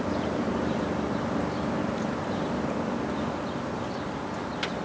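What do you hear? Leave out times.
Low steady tone of a Federal Signal STH-10A outdoor warning siren, fading slowly as it winds down.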